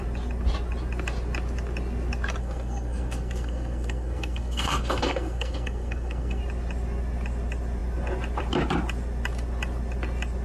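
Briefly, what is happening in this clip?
Light clicks and three sharp knocks as a hot glue gun and small craft pieces are handled on a tabletop cutting mat.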